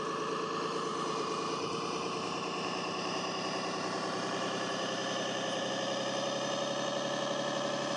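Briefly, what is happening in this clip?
Truck engine sound from a radio-controlled MAN 8x8 truck hauling a heavy stone load.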